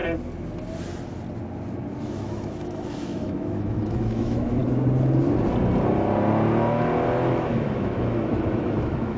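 Car engine and tyre noise heard from inside the cabin while driving. It grows louder about halfway through as the engine pulls harder, and its pitch climbs briefly.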